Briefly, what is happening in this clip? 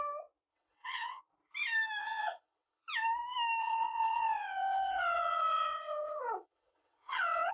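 Domestic cat meowing over and over.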